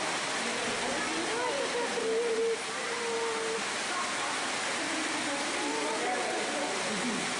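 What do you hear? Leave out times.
Steady rush of water running through a salmon hatchery's fry rearing tank, with indistinct voices murmuring underneath.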